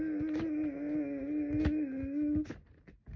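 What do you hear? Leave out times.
Paper rustling and crinkling with small clicks as a large printed album insert is handled.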